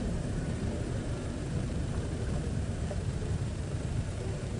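Steady low rumble of a car driving, engine and road noise heard from inside the vehicle.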